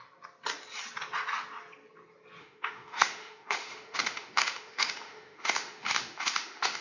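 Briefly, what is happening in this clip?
Kitchen knife chopping celery on a plastic cutting board: a few scattered cuts.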